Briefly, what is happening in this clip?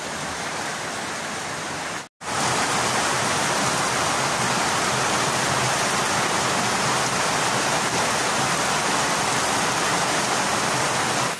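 Steady heavy rain falling on leaves and a wet paved path.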